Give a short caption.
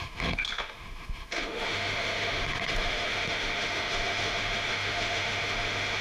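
Scattered metal clinks and knocks of tooling being set on a metal lathe's quick-change tool post.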